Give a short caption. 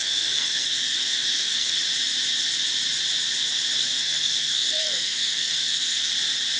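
Steady, unbroken high-pitched insect chorus, a constant shrill with no pauses or changes in level.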